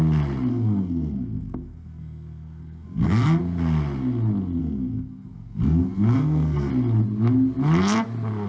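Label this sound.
car exhaust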